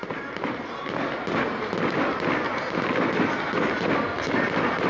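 Fireworks going off: a rapid stream of sharp bangs and crackles that gets louder and denser about a second in.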